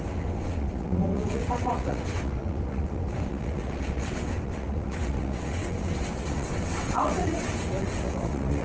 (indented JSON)
{
  "title": "Reinsfeld, Deutschland - Zwei Körner, Zwei Dinkel, Zwei Roggen",
  "date": "2016-08-03 07:30:00",
  "description": "Bäckerei mit Minisupermarkt. Ein perfekt authentischer Ort, um in einheimisches Treiben eintauchen zu können. Die neuesten Nachrichten stehen nicht in der Zeitung, sondern diese erfährt man hier!",
  "latitude": "49.68",
  "longitude": "6.88",
  "altitude": "497",
  "timezone": "Europe/Berlin"
}